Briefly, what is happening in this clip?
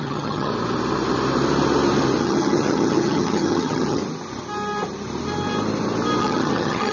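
JCB 3DX backhoe loader's diesel engine revving up and down again and again as the machine works.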